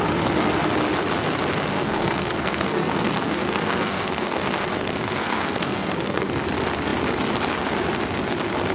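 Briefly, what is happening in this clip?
Steady rushing noise of a train running at speed on the track.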